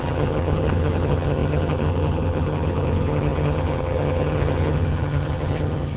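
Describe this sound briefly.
Motorcycle engine running as the bike is ridden, heard close up from a camera mounted on the bike, steady and loud throughout.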